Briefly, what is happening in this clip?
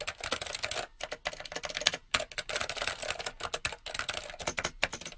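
Computer keyboard typing: a fast, continuous run of key clicks with no pauses, a few clacks louder than the rest.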